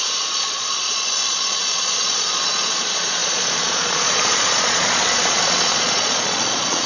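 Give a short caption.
Steady rushing hiss of street ambience in an empty city.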